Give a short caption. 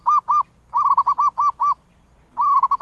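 Zebra dove singing.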